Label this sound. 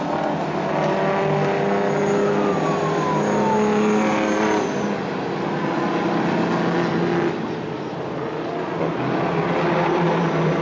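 truck engine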